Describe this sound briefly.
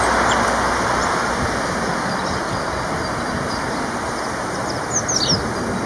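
Small garden birds chirping over a steady outdoor hiss.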